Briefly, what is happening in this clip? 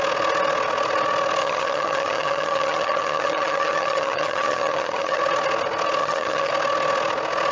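Milling machine running under cut, with a steady whine, as a lathe insert boring bar, used in place of a carbide end mill, cuts a flat slot along a metal cylinder held in the vise.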